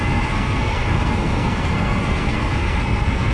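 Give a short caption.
Steady rush of wind over a bike-mounted camera's microphone on a fast road-bike descent, with a few steady tones riding above the noise.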